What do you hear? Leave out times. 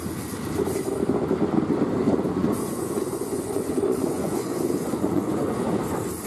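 Amtrak passenger cars rolling past: a steady rumble of steel wheels with rapid clicking over the rail joints.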